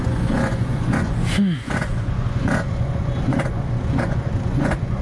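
Yamaha RX-King's 135 cc two-stroke single-cylinder engine held at low speed in traffic, its throttle blipped in short revs roughly every two-thirds of a second, with one rev dropping away about one and a half seconds in. The engine has no idle, so it has to be revved a little to keep it running.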